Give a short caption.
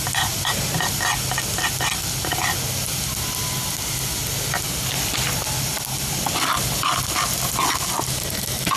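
Cooking noises: a run of quick scrapes, taps and crunches of a utensil working food in a frying pan.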